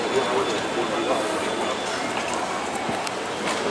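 Street ambience of a busy pedestrian street: passers-by's voices over a steady background of city noise, with a few faint clicks.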